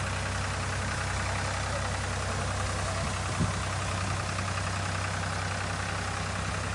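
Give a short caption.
Tractor engine running steadily as the high-clearance boom-sprayer tractor drives along.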